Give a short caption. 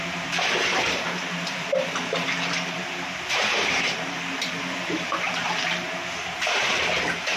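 Bucket bath.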